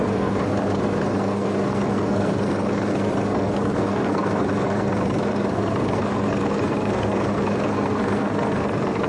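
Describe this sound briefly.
Steady drone of a helicopter's engine and rotor, heard from aboard. Low tones hold one unchanging pitch throughout.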